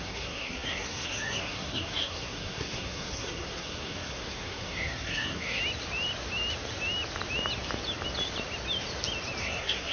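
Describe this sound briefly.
Steady rain falling, an even hiss.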